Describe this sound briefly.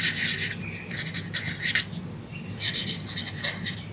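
A pen scratching across ruled paper as words are handwritten, coming in short clusters of strokes with brief pauses between them, over a faint steady low hum.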